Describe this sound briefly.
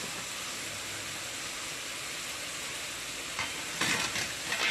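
Small dried fish (nsensa) frying in oil in a pan, a steady sizzle.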